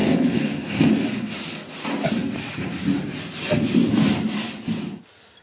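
A sheep feed trough being wiped out by hand, with repeated rough rubbing strokes about once a second that clear out leftover husk and dirt. The rubbing stops about five seconds in.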